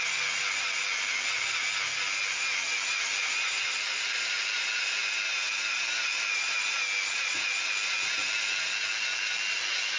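Electric angle grinder grinding down the weld beads on a steel motorcycle muffler: a steady, loud grinding with a whine. Near the end the disc comes off the metal and its whine rises as it spins free.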